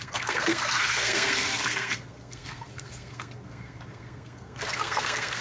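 Water sloshing, splashing and streaming in a plastic barrel as a mesh bag of compost is dunked and lifted, in two spells: about half a second in, and again in the last couple of seconds.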